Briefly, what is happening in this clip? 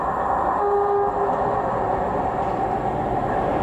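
Class 47 diesel locomotive passing close by, its Sulzer V12 engine running.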